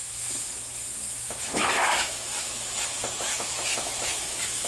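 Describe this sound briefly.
Airbrush spraying paint in many short hissing bursts as the trigger is worked in quick strokes.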